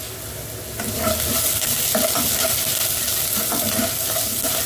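Chopped onions and green chilli frying in hot oil in a nonstick pot while a spatula stirs and scrapes them, with scattered clicks of the spatula against the pan. The sizzle grows louder about a second in.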